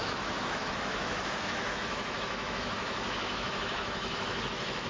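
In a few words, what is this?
city ambience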